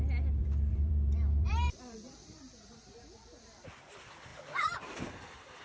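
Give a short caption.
A group of children singing loudly together inside a van's cabin, over a steady low rumble of the van.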